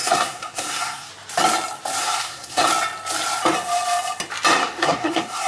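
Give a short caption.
Whole dried red chillies rattling and skittering in a nonstick frying pan as it is shaken and moved over a gas burner to dry-roast them, with many quick clicks and scrapes of the pan.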